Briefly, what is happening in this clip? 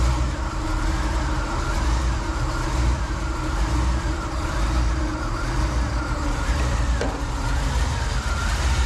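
Chevrolet C10's V8, just converted from carburettor to throttle-body fuel injection, running at idle after its first start on the new system.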